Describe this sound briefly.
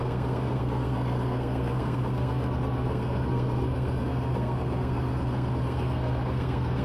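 Diesel engine of a boom crane truck running at a steady, constant speed, powering the crane as it hoists a cut section of tree trunk; a loud, unchanging low hum.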